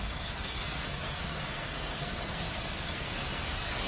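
Cars driving through deep floodwater on a road: engines running under a steady rush of water and low rumble.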